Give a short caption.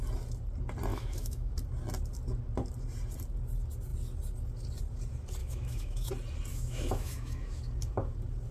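Paper and fabric scraps being handled and pressed down by hand: soft rustling.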